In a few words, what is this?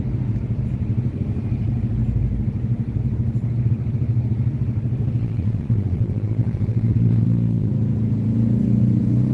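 vehicle engine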